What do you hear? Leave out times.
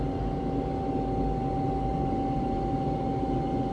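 Steady mechanical hum with a constant high whine, from a spray booth's ventilation fans running.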